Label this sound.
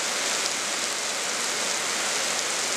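rain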